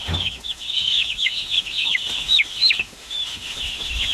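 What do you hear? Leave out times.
A brood of Cornish cross broiler chicks peeping constantly: many short, high, overlapping peeps, most sliding downward in pitch.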